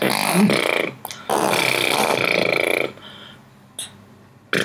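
Baby blowing spluttering raspberries with the lips: a short burst at the start, then a longer one of about a second and a half, followed by two brief lip smacks near the end.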